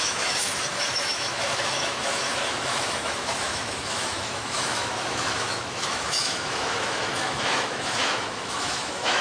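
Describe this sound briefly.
Double-stack intermodal freight train's loaded well cars rolling past: a steady, loud rumble and rattle of steel wheels on rail, with a constant run of clicks as the wheels pass over the track.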